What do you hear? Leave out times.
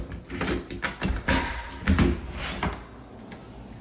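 A white panel door being worked open: a run of clicks and knocks from its deadbolt, lever handle and latch.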